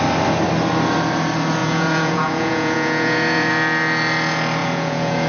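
CNC milling machine cutting a metal turbine blade with a carbide milling cutter under flood coolant: a steady machining drone made of several steady tones, over the hiss of the coolant spray.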